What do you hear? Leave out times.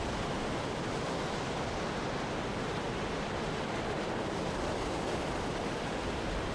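Ocean surf breaking on a rocky shore.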